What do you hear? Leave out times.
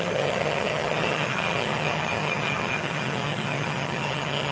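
Baby chicks peeping faintly now and then over a steady hiss.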